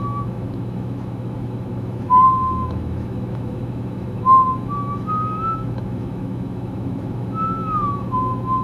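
Soft whistling in short, clear notes that step between a few pitches and sometimes slide downward, over a steady low hum.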